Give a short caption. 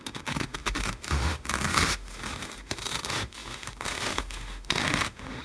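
Serrated bread knife sawing back and forth through a crisp-crusted homemade loaf, a crackling scrape with each stroke.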